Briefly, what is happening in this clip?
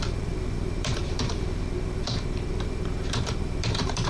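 Typing on a computer keyboard as an email address is entered.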